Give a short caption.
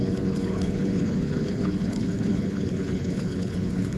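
Boat motor humming steadily, one even low note with overtones, over wind and water noise.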